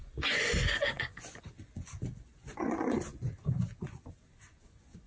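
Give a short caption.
A Pomeranian puppy making short growly play sounds in a few bursts.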